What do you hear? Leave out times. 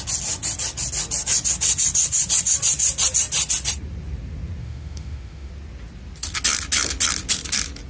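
Sandpaper rubbed by hand over a steel axe head in rhythmic back-and-forth strokes.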